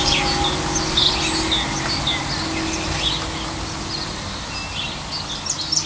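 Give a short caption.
The hum of church bells dying away after the ringing has stopped, fading steadily, while small birds chirp and twitter throughout.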